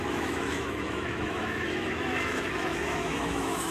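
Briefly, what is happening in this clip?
Pack of BriSCA F1 stock cars' V8 engines racing round the oval, their pitch rising and falling as the cars accelerate and back off through the bends.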